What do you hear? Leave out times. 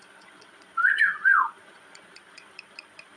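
Rose-ringed parakeet giving four short whistles that waver and fall in pitch.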